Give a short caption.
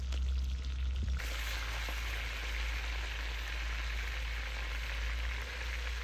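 Meat frying and sizzling steadily in a cauldron over a wood fire, with a few sharp clicks along the way.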